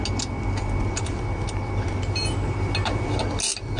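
Scattered light clicks and taps of a steel spanner being handled at an electric scooter's rear axle nut, one sharper click near the end, over a steady low background hum.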